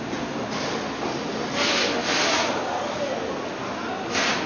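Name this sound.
compressed air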